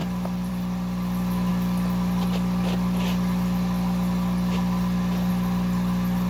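Steady low electrical hum of fish-room equipment such as air pumps, with a few faint ticks.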